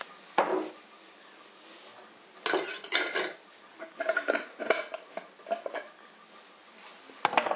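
Cooking pan and metal utensils clattering: a string of knocks and clinks, the sharpest about half a second in and near the end.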